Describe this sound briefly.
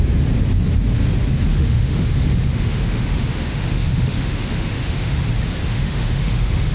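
Heavy thunderstorm rain pouring steadily.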